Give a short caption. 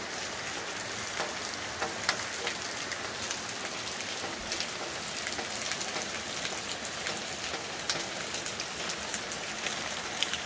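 Steady rain falling on paving stones and puddles: a continuous hiss with many sharp ticks of individual drops striking nearby.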